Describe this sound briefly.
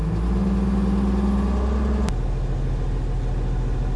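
Diesel engine of a wheel loader running, heard from inside its cab as it is driven, its pitch stepping up and down several times.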